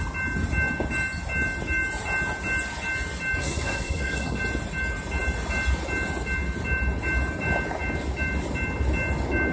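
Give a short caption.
Freight train of tank cars and covered hopper cars rolling through a grade crossing, its wheels rumbling and clacking over the rails. Over it the crossing's warning bell rings on without a break, a steady high ringing.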